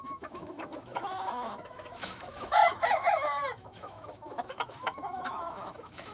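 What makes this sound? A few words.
rooster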